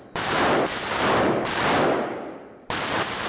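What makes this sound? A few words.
gunfire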